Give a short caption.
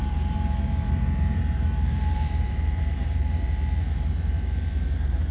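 Cordless electric dog clippers running steadily while trimming the fur around a dog's face, with a steady low hum underneath.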